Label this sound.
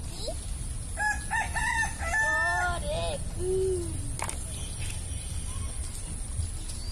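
rooster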